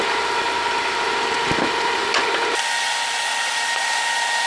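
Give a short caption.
Inverter welder used as the power supply for a small electric furnace, running with a steady fan noise and a high electrical whine, with scattered clicks and knocks.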